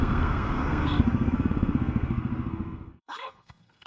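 Royal Enfield Classic 350's single-cylinder engine running with a steady, rapid thump while riding in traffic. A short high beep comes about a second in. The engine sound cuts off abruptly near the end.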